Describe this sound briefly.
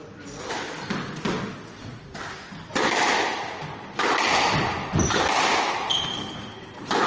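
Squash rally.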